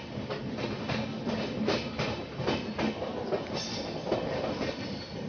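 Passenger express train rolling out of a station: its coach wheels clatter over rail joints and points in a quick, regular clickety-clack, about two to three clicks a second, over a steady running rumble.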